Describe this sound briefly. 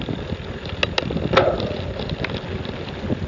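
Mountain bike riding over a bumpy dirt trail: a steady rumble of tyres rolling on dirt and grass.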